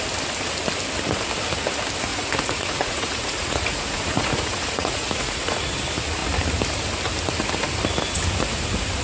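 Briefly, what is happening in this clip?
Steady rain falling on garden foliage, with many single drops striking sharply close by.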